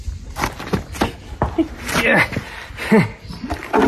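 A man's short wordless vocal sounds, several brief falling-pitched grunts of effort, with a few sharp knocks, as he works to lift a heavy horse's leg that it doesn't want to move.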